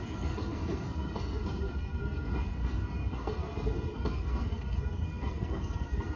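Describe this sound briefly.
Freight cars of a long train rolling past close by: a steady rumble of steel wheels on the rails, with clickety-clack and rattle from the cars.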